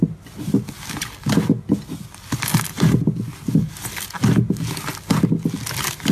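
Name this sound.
slime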